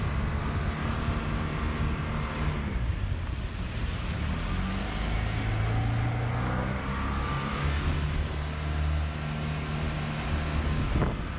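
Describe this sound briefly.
Jet ski engine running under way.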